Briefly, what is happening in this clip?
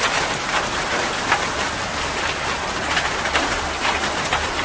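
Steady heavy rain falling on leaves and the ground.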